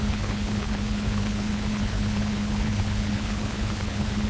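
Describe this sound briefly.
Steady hiss with a constant low hum and nothing else: the background noise of an old film soundtrack.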